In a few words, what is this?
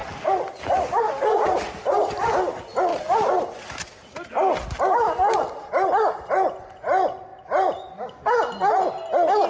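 dog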